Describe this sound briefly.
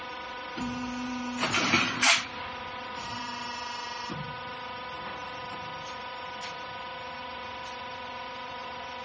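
Trapezoidal roof-sheet roll forming machine running with a steady electric hum.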